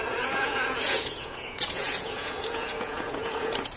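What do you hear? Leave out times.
Electric motor and gear whine of an RC rock crawler climbing rock, the pitch wavering as the throttle changes.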